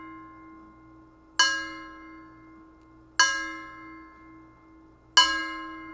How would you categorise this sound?
Sound effects > Objects / House appliances